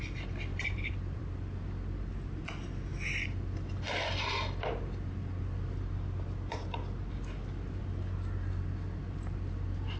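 Table knife cutting through egg bread on a ceramic plate: a few short scrapes and clicks of the blade against the plate, the loudest about three and a half seconds in, over a steady low hum.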